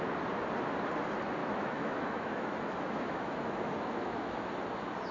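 Steady rush of shallow river water running over stones, with a faint short high note near the end.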